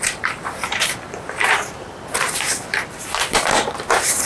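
Sheets of paper rustling and crinkling as they are shuffled and lifted, in irregular short bursts with a few sharp crackles in the second half.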